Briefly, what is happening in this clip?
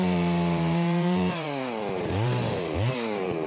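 Large two-stroke chainsaw of the Stihl MS660 type cutting through pine limbs.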